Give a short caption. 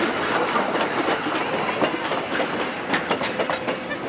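Pere Marquette 1225, a 2-8-4 Berkshire steam locomotive, rolling past with many sharp clanks and clicks from its running gear and wheels over rail joints, and a hiss of steam.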